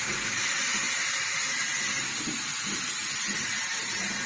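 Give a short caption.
Yuanhan YH-68210C pneumatic cable stripping and crimping machine at work: a loud, steady hiss of compressed air.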